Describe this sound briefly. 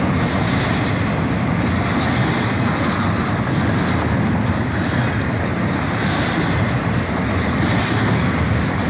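Double-stack intermodal freight train's well cars rolling past: a loud, steady rumble and clatter of steel wheels on the rails, with a faint regular repeating beat.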